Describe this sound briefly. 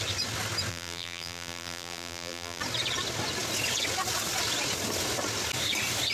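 Small birds chirping in short repeated calls over a low steady hum.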